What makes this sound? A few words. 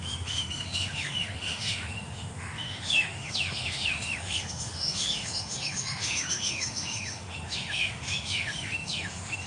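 songbird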